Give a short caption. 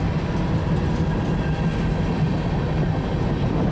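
Freight train of covered hopper cars rolling past close by: a steady, loud noise of steel wheels on rail with a low hum underneath.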